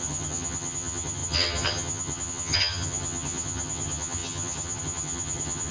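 A small dish clinks sharply against a hard surface three times, around one and a half and two and a half seconds in, over a steady low hum.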